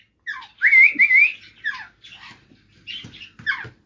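African grey parrot whistling: a run of quick downward chirps, with a louder rising, wavering whistle about a second in.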